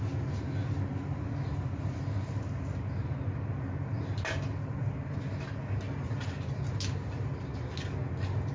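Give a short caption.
Steady low rumble of background noise, with a few sharp clicks scattered through it.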